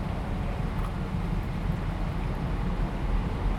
Traffic Sound, Train traveling through the sound, Beside the railway tracks
Zoom H2n MS+XY
Yuli Township, Hualien County, Taiwan, October 2014